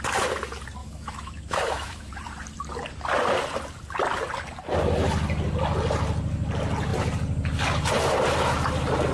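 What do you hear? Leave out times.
Water splashing and sloshing in irregular bursts, with some trickling between them.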